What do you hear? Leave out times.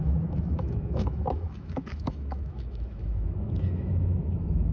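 Vintage McCulloch MAC 10-10 chainsaw's two-stroke engine idling.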